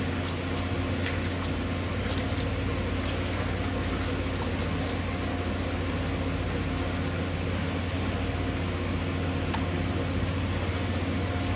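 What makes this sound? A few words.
machinery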